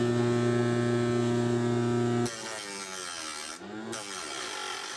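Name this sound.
cut-off saw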